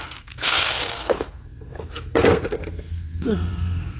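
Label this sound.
electric ratchet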